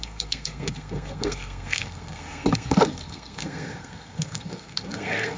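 Raw chicken being cut up by hand with a knife. Scattered wet clicks and crackles come as the wing is worked and cut at its joint, the loudest two cracks a little over two seconds in.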